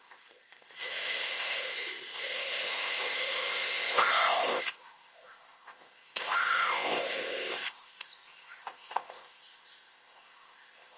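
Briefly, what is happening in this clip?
Cordless power drill boring holes through a wooden rail and the plastic barrel hull.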